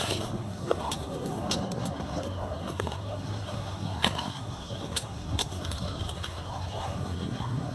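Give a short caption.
Low wind noise on the microphone with indistinct voices now and then, broken by four brief dropouts to near silence.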